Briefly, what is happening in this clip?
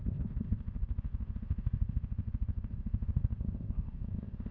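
Off-road vehicle engine running at low speed.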